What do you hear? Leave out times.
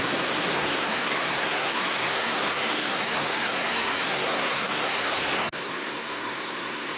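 Steady rush of a waterfall, an even hiss of falling water.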